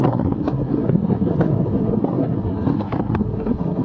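Loud wind buffeting the microphone of a moving motorcycle, with the bike's engine running underneath.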